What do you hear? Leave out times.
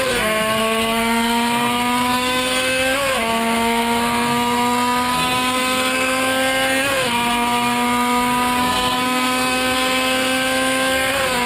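High-revving 50cc two-stroke racing engine of a Kreidler Van Veen, heard on board.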